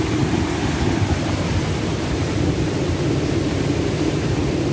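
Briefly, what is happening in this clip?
Steady rushing of a flooded river.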